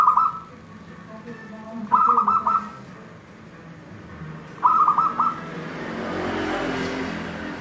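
Caged zebra dove (perkutut) cooing: three short phrases of quick staccato coos, a couple of seconds apart, in the clear, carrying voice that perkutut keepers call "kristal tembus". Near the end a broad rushing noise swells and fades.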